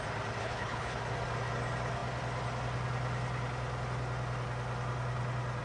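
Diesel engine of a semi tractor-trailer running steadily at low revs as the rig rolls slowly.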